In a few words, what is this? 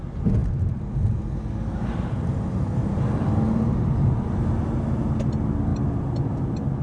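car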